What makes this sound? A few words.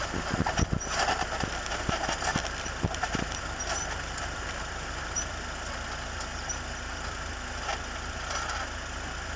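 car engine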